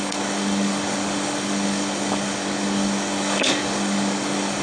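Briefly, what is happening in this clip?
Steady low electrical hum.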